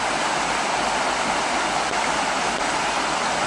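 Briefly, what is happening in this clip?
River rapids: water rushing steadily over shallow rapids in one constant, even rush.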